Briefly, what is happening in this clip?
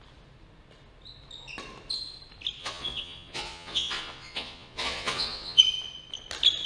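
Badminton doubles rally on a wooden hall floor: sharp racket strikes on the shuttlecock mixed with short high sneaker squeaks.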